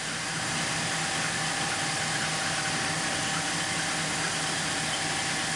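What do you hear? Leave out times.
Shot blasting machine for concrete pavers running.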